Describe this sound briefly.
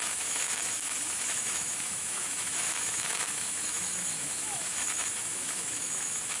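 A 36-inch gold sparkler burning: faint steady fizzing, dotted with many small crackles and an occasional sharper pop.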